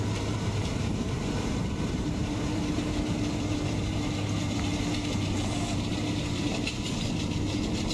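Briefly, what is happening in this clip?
Deutz-Fahr M650 tractor's six-cylinder diesel engine running steadily at an even note while pulling a Pöttinger loader wagon.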